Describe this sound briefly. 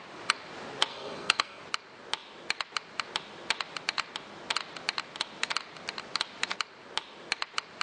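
Wooden hammer mechanism clacking.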